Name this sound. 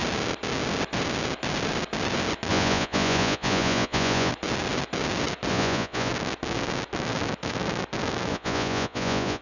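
effects pedal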